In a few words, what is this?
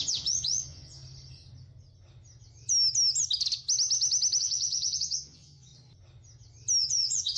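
white-eye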